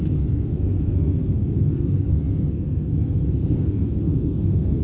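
Steady low rumble of a jet airliner's engines and airflow, heard inside the passenger cabin during the climb-out after takeoff.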